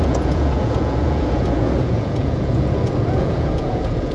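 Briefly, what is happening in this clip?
A car driving along.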